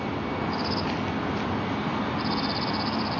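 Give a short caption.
A crow cawing.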